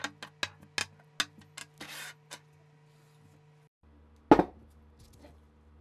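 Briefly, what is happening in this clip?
Steel parts of a STEN Mk2 submachine gun being handled and fitted together on a wooden bench: sharp metallic clicks, clinks and taps in scattered clusters.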